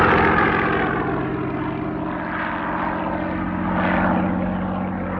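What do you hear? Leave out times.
Piston-engined P-40 fighter plane flying past.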